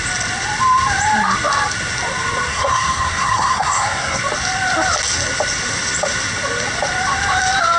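Backyard hens clucking and calling in short notes, then a rooster crowing near the end: one long call that grows louder.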